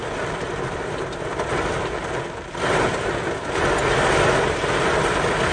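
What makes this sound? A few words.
rain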